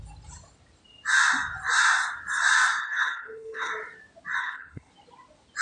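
A crow cawing repeatedly outside, a series of about six short caws, each a fraction of a second long, with short pauses between them.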